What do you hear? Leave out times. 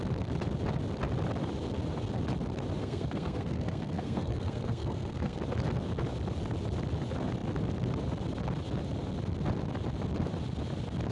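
Passenger train carriage running at speed: a steady low rumble of wheels on the rails, with wind rushing hard over the microphone.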